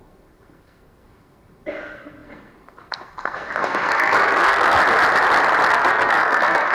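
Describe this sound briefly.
Audience applause in a large hall: a quiet stretch.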